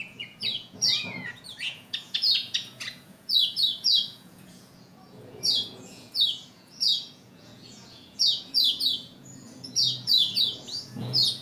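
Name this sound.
white-eye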